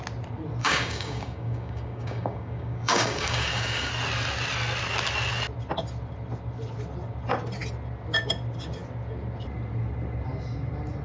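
Kitchen handling sounds while making coleslaw in a glass bowl: a sharp click about half a second in, another sharp click followed by a couple of seconds of hissing, then a spoon clinking a few times against the glass bowl as the salad is stirred.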